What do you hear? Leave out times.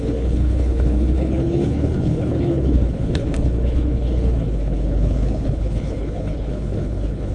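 City bus heard from inside the passenger cabin while driving: a deep engine and drivetrain rumble, with a whine that climbs and falls several times as the bus speeds up and slows.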